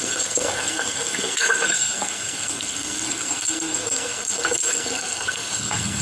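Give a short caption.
Sliced onions frying in hot mustard oil in an aluminium pot: a faint steady sizzle, broken by a few sharp clicks.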